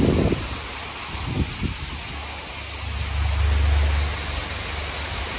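Cicadas droning steadily with a stream babbling underneath, and gusts of wind buffeting the microphone in low rumbles, the strongest about three and a half seconds in.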